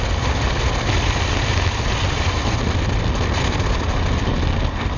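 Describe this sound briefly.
Freefall wind rushing over the camera microphone, a steady loud roar heaviest in the low end.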